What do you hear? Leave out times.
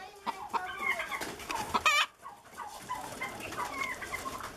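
Poultry clucking and calling: many short calls in quick runs, with a few longer calls among them.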